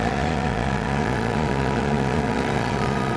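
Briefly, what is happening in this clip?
Bobcat S770 skid steer's V3800T four-cylinder diesel engine running steadily as the loader raises and lowers its bucket and drives about.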